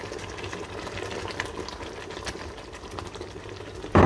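Pork in a milky sauce simmering in a frying pan, with light bubbling and small ticks as red kidney beans are tipped in from a bowl. A short, loud burst sounds near the end.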